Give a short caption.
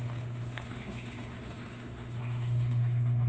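Brastemp Vantage 8.5 kg top-load washer draining: its drain pump hums steadily while the water it pumps out gushes from the drain hose into a half-full plastic basin.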